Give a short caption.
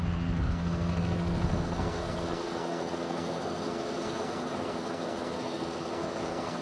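Helicopter running.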